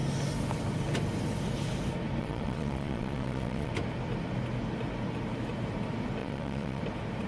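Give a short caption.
Car engine and road noise heard from inside the cabin while driving slowly.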